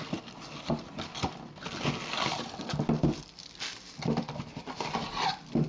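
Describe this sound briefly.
Hands handling cardboard boxes: a small white box is pulled out of the case and opened, with irregular knocks and taps on the cardboard and bursts of paper and plastic rustling.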